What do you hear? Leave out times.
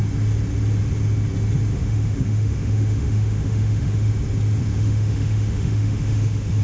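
Cabin noise of a McDonnell Douglas MD-88 airliner taxiing on the ground: a steady rumble with a strong, constant low hum from its rear-mounted turbofans at low thrust, heard from inside the cabin.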